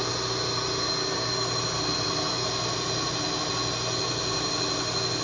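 Vertical milling machine running steadily on power from a phase converter: a steady motor hum with a thin high whine.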